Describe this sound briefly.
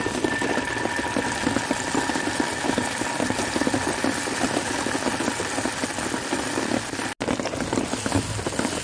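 Rain pattering steadily in the first part.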